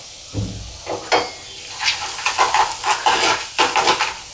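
Metal ladle stirring ground spices around in hot oil in a metal kadai, scraping and knocking against the pan with a light sizzle: a few strokes at first, then a quicker run of strokes in the second half.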